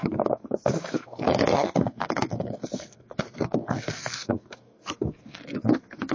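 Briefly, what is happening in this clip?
A cardboard trading-card box handled close to the microphone: fingers scraping, tapping and rustling at it while trying to get it open.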